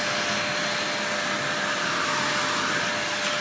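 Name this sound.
vacuum cleaner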